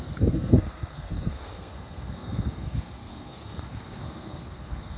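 Steady chorus of crickets with gusts of wind buffeting the microphone, the strongest gust about half a second in.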